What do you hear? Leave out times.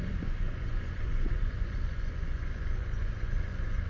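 Steady low rumble of road or rail vehicles.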